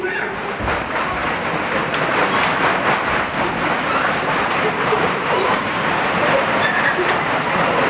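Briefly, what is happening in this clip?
Children playing and calling out in a plastic ball pit.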